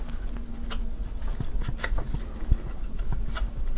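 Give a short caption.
Irregular light clicks, taps and scrapes of the motor housing parts of a vintage Fein ASG 658 power tapper being handled and slid apart during teardown.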